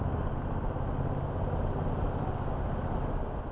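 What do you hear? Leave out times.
A Honda Rebel 1100 DCT's parallel-twin engine, heard from the rider's seat while riding at low speed.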